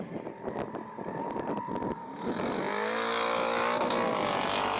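Hyundai Genesis 5.0 R-Spec's V8 engine under power in a drift, its note growing louder and strong about two seconds in and holding at high revs with slight rises in pitch. Before that, gusts of wind buffet the microphone.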